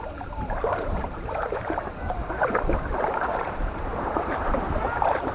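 Water sloshing and gurgling, with many small bubbling chirps.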